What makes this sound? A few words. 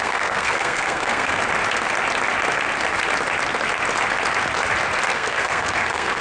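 applause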